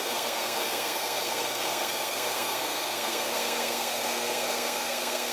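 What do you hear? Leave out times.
A 4x24-inch belt sander with a 120-grit aluminum oxide belt running steadily while an old, pitted steel chisel is held flat on the belt and ground, with a faint whine over the grinding hiss.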